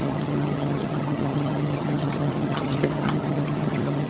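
A steady low machine hum, like a fan or motor, with a few faint clicks of chewing about the middle.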